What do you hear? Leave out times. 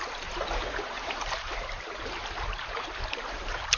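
Small sea waves lapping and gurgling among shoreline stones, a steady wash with faint scattered clicks and splashes.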